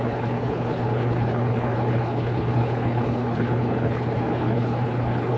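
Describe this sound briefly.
Steady machine hum: a low drone under a constant hiss.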